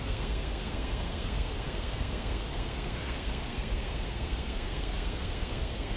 just sitting behind a little house, on the floor, under a tree, listening to the wind and a few leaves falling down
(SD702, SL502ORTF)